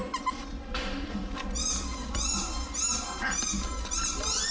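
Squeaker inside a plush dog toy squeezed over and over: a few short clicks, then a run of about seven short, high-pitched squeaks.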